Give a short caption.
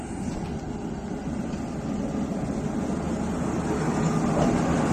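WAG-9H electric freight locomotive passing close by.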